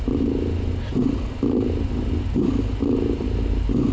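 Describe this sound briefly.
Mother cat purring as she nurses her newborn kittens: a deep rumble close to the microphone, swelling and fading in a steady run of pulses.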